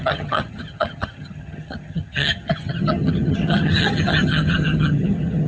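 A person snickering, quiet laughter in short rapid bursts that come in two runs. A steady low hum joins about halfway and cuts off suddenly near the end.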